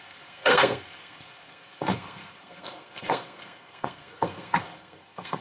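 Wooden spoon knocking and scraping against a pan while stirring chopped bok choy and collard greens: a string of sharp, uneven knocks, the loudest about half a second in.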